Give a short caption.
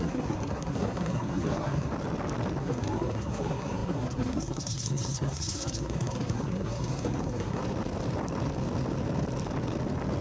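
Steady wind buffeting the microphone and tyre rumble on asphalt from a moving bicycle.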